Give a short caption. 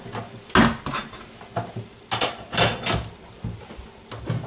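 Metal tools clinking and clanking on a chrome tub drain as an adjustable wrench and a bar set in the drain tighten the drain fitting. The irregular sharp clinks ring brightly.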